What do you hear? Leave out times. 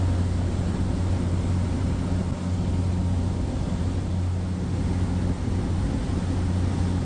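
A passenger ferry's diesel engines running steadily under way, a deep even hum, with the rush of water from the propeller wake behind the stern.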